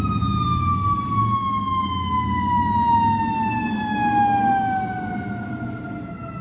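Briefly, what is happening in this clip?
Fire truck sirens wailing: each rises quickly.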